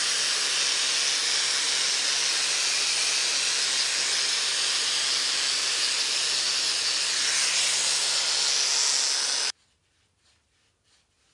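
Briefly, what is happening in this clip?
Angle grinder grinding rust and flaking scale off an old steel I-beam.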